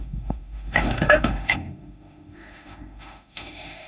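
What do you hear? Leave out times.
Dishes and utensils clinking and knocking.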